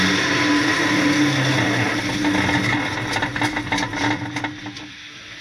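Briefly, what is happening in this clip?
1600cc banger race car engine running hard, heard from inside the stripped-out cabin.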